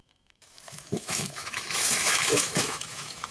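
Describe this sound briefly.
Rustling and crunching of playing cards and dry ground litter as someone gathers up cards from the ground, in several irregular spells with short quiet gaps.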